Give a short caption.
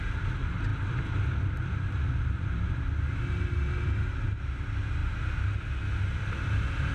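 Holden VY Commodore's 3.8-litre V6 engine working hard on a race track, with heavy wind rumble on the microphone.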